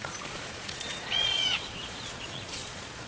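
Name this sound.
animal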